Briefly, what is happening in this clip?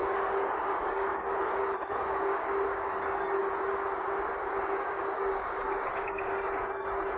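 Small songbirds singing very high, thin twittering phrases.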